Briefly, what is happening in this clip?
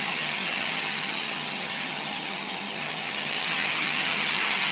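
HO scale Life-Like Chessie GP38 model locomotive and its freight cars running on the layout's track.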